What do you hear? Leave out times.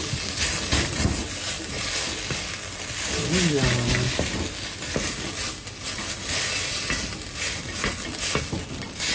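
Fried rice sizzling in a wok while a wooden spatula scrapes and turns it against the pan, giving a steady hiss broken by frequent short scrapes and taps.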